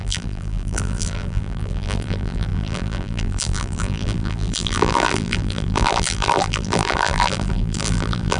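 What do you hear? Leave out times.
Close-up chewing and mouth clicks from eating tuna salad.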